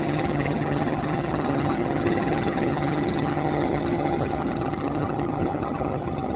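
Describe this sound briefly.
Motorcycle engine running steadily at riding speed, heard from the rider's seat with road noise.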